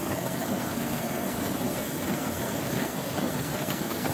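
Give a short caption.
Powered wheelchair's electric drive motors and reduction gearboxes running steadily as it rolls over paving stones, a continuous drone with tyre noise. There is no grinding from the gearbox, the sign that its grinding fault is not present.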